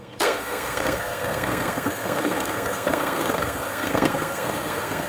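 Electric hand mixer switched on with a sharp click just under half a second in, then running steadily, its beaters working through thick muffin batter of flour, Greek yogurt, sugar, melted butter and egg.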